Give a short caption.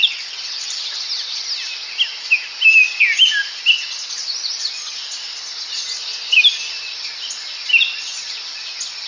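Forest ambience.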